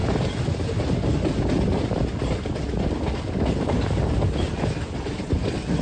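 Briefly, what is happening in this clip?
Passenger train heard from the side of a moving coach: a steady rumble with wheels clattering rapidly over the rails.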